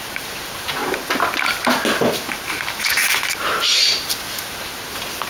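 Scattered light clicks and scuffs as a cat knocks fridge magnets about, with a few short rustling sounds.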